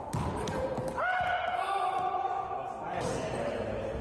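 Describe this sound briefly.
Racquetball rally in an enclosed court: sharp smacks of the ball off racquets and walls echo in the hard-walled court.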